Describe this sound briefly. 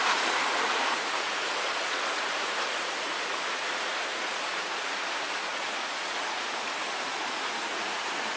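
Water of a rocky mountain stream rushing steadily over boulders.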